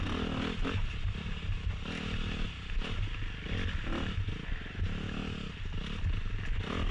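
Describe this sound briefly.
Dirt bike engine revving up and down as it is ridden hard through a tight woods trail, with the bike clattering over the rough ground.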